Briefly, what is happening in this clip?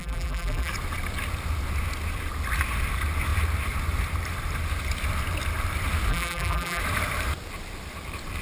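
Water lapping and splashing against a kayak's hull, with wind rumbling on the camera microphone.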